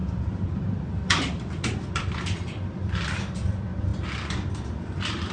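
Footsteps scuffing on carpet about once a second, over a steady low hum, with one sharp click about a second in and two fainter clicks just after.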